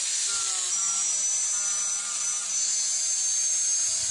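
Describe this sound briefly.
Electric angle grinder with a sanding disc running at high speed, sanding a wooden knife-handle scale. It gives a steady high whine over the hiss of abrasive scraping the wood, and the pitch wavers as the disc is pressed into the curve.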